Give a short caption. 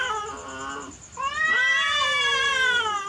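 Two domestic tabby cats caterwauling at each other in a standoff: long, wavering yowls that rise and fall one after another, at times overlapping. This is the threat yowling of cats squaring up to fight.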